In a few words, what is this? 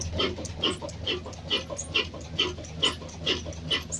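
diesel engine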